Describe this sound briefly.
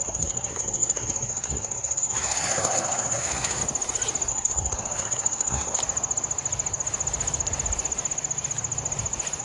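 Insects trilling steadily in one continuous high-pitched note.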